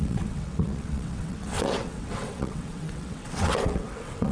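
Chef's knife cutting a bitter gourd crosswise on a bamboo cutting board: about four sharp knocks of the blade through the gourd onto the wood, two of them louder, over a low steady hum.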